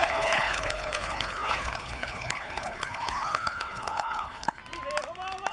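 Voices cheering a goal: one long drawn-out shout that slowly falls in pitch and fades out about two seconds in, with other shorter yells over it and scattered claps.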